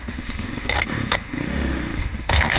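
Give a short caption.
Off-road dirt bike engine revving up and down as it rides rough single track, with frequent sharp knocks and scrapes from the bike hitting rocks and brush.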